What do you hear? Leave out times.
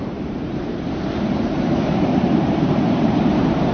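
Sea surging and washing against an open door of a ship's lower deck.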